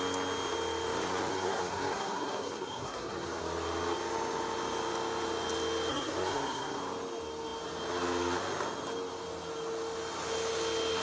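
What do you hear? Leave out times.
Hoover WindTunnel upright vacuum cleaner running with a steady motor hum and high whine, its brushroll sucking up a pile of lint and dirt from carpet.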